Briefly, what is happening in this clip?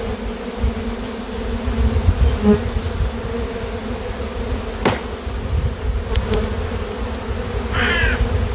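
Steady buzzing hum of a large honeybee colony disturbed while its hive is opened and the bees are shaken into boxes.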